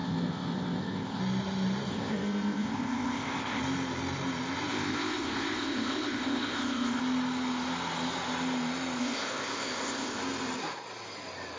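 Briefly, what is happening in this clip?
Diesel Chevrolet Silverado pulling truck running flat out as it drags a weight-transfer sled, its engine note steady.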